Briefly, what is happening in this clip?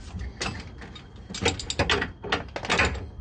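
A wrench clicking and clinking on the bolt and nut of a rear shock absorber's mount as it is tightened, in several clusters of sharp metal clicks.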